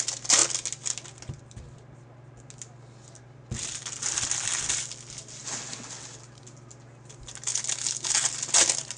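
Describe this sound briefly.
Foil trading-card pack wrappers from 2023 Bowman Chrome baseball hobby packs crinkling as hands handle and tear them open, in three bouts.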